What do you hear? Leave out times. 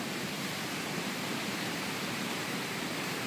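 Floodwater pouring over the fish-belly flap gates of a concrete dam and falling into the churning river below.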